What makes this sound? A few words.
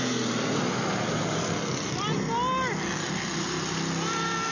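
race cars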